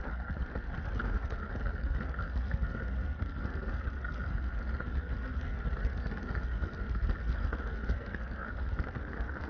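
Toboggan sliding downhill on packed snow: a steady scraping hiss of the runners over the snow with a low rumble underneath, unbroken throughout.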